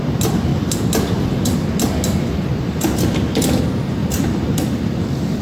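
Ice cream claw machine being steered: a dozen or so sharp, irregularly spaced clicks from the controls and the moving claw mechanism, over the machine's steady low hum.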